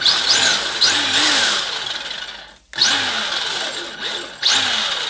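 Electric drive of an RC drift car revving in short throttle bursts, about five times, each rising sharply and then winding down.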